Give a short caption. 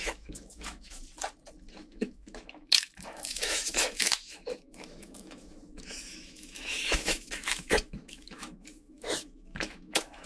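Biting and chewing crispy-skinned fried chicken.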